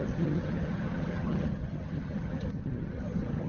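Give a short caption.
Steady wind rush over a bike-mounted camera's microphone, with tyre and road noise from a pack of road racing bicycles riding at about 20 mph.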